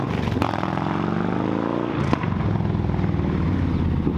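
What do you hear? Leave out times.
Harley-Davidson Low Rider S's 122 Milwaukee-Eight V-twin with an S&S 475 cam, through a Two Brothers Racing exhaust, idling steadily.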